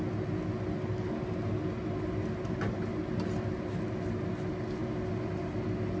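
Omelette frying in oil in a nonstick frying pan, a steady sizzling hiss over a low steady hum, with a few light ticks of a plastic slotted spatula against the pan around the middle.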